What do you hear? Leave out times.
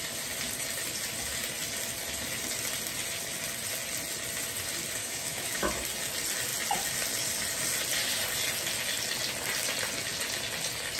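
Chicken breast pieces and butter sizzling in a skillet, a steady frying hiss.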